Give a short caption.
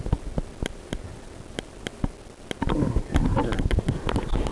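Loud, distorted buzz of the trike's Rotax 503 two-stroke twin engine overloading a cheap microphone.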